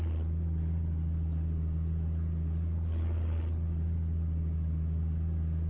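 Deutz-Fahr Agrotron M610 tractor's diesel engine running steadily under load while pulling a reversible plough through the soil, heard from inside the cab. A brief rush of noise comes about three seconds in.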